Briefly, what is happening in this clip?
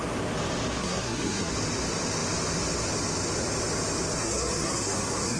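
Steady in-flight cockpit noise of a US Air Force A-10 Thunderbolt II: the continuous drone of its twin General Electric TF34 turbofan engines mixed with rushing air.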